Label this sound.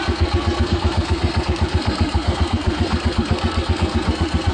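motorcycle engine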